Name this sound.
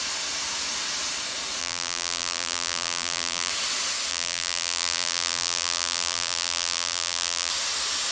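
sewing machine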